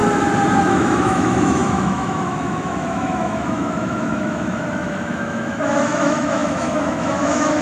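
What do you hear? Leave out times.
Fire engine siren wailing as the truck pulls out.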